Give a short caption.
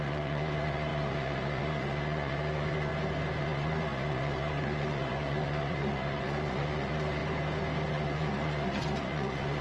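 Kubota compact tractor's diesel engine running steadily while it drives a rotary brush cutter, with sharp cracks and snaps of brush and sticks being cut a handful of times.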